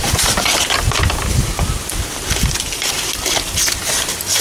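Metal kettle at a rolling boil on a wood-fired stove, water bubbling and spitting in irregular crackles.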